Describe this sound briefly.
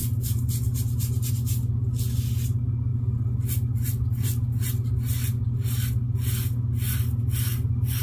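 Blackland Osprey safety razor scraping through lathered stubble on the neck across the grain.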